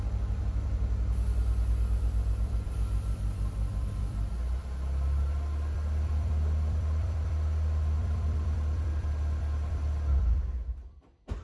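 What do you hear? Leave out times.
Mk1 Volkswagen Golf GTI engine running with a steady low drone.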